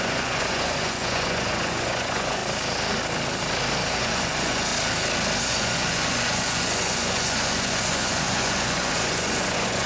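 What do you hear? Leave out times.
Airbus H135 helicopter's twin turboshaft engines and rotor running loud and steady on the ground, with a high turbine whine. The whine dips slightly.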